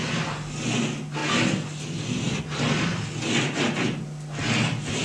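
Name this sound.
drawing on wall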